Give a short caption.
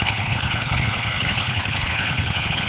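Two-wheel walking tractor's single-cylinder diesel engine running steadily under load as it ploughs a flooded, muddy rice paddy.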